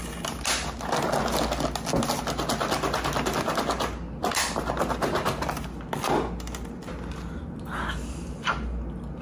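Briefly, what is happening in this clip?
Close-up eating sounds from a meal of fish with tostones.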